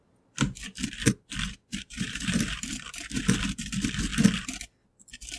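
Computer keyboard typing in quick, irregular runs of key clicks, stopping about four and a half seconds in, with a couple of faint clicks near the end.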